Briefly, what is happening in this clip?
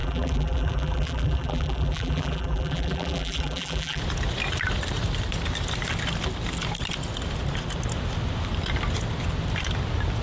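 Dry split kindling sticks clicking and knocking against each other and the split-log base as they are laid by hand over a small wood-wool firelighter flame, a scatter of light wooden knocks at irregular intervals.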